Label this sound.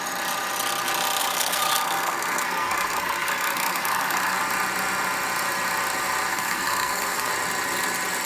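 drill press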